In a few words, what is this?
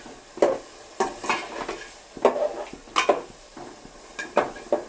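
stirring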